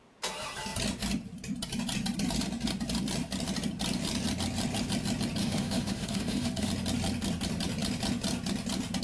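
Chevy 350 V8 with a gear-drive timing set, run on an engine stand: it catches about half a second in, runs steadily with rapid firing pulses for about ten seconds, then stumbles and cuts out near the end. The owner says its carburettor has a bad power valve.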